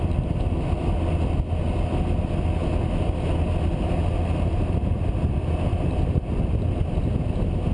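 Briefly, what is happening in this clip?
Motorcycle riding at a steady cruising speed: a constant engine drone mixed with a loud rush of wind on the microphone, without gear changes or sudden events.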